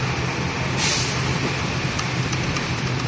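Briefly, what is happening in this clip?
Road vehicle engine running steadily with road noise, heard from inside the moving vehicle.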